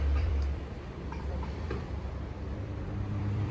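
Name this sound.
motor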